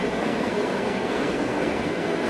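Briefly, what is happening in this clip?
EP2D electric multiple unit running past at close range: the steady rolling noise of its wheels on the rails.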